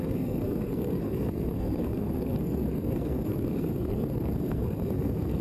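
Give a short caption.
Race powerboat running steadily at speed, its engine noise mixed with wind rush over the bow-mounted microphone in one loud, unbroken rumble.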